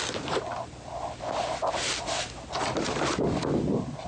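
Rustling and soft knocks of a large poster board being picked up and handled, with one sharper click near the end.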